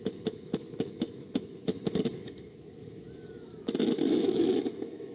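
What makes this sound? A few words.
fireworks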